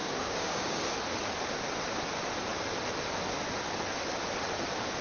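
Steady rush of a small mountain trout stream running over rocks and little cascades, an even hiss with nothing standing out from it.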